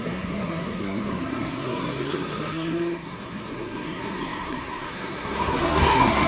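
Group of motorcycles pulling away one after another, their engines revving and rising in pitch as they ride off. About two-thirds of the way through, a closer, louder steady low rumble takes over as the recording motorcycle gets under way.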